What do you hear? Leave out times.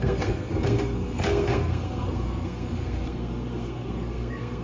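A metal cake knife clicking and knocking against the cake board as a slice is cut, several sharp knocks close together over a steady low machine hum.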